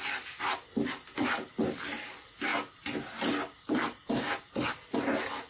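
Wooden spoon stirring and scraping sugar through a thick halwa mixture in a non-stick frying pan, a rhythmic scrape about twice a second.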